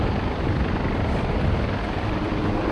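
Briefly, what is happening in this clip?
UH-1Y Venom helicopter's rotor and turbine engine running as it lifts off and hovers low, a steady heavy rotor noise with a low hum.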